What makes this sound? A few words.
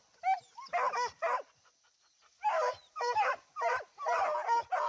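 dog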